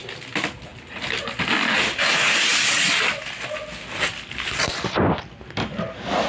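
Clear plastic wrapping and cardboard packaging rustling and scraping as a split-type air conditioner's indoor unit, with its metal mounting plate attached, is handled in its box. Irregular clicks and scrapes, with a longer, louder rustle about one and a half seconds in.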